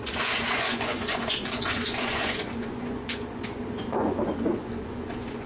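Plastic bag crinkling and crackling in the hands, busiest in the first two and a half seconds and again near the end. About four seconds in comes one sharp knock of glass on the counter with a short ring.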